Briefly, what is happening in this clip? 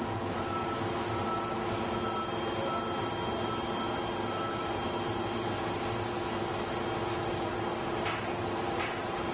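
Steady machinery noise of a die-casting foundry cell: a constant hum and hiss with several held tones, some of which shift a few times, and no distinct impacts.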